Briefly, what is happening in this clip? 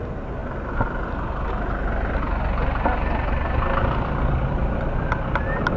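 Street traffic heard while riding along a town street.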